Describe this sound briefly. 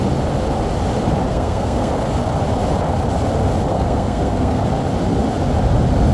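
Steady rushing roar of a waterfall, the Noasca falls, with low wind rumble on the microphone.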